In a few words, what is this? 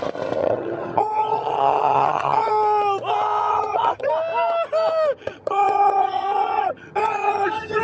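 car engine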